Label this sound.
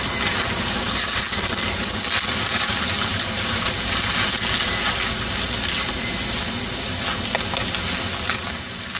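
leaf rustling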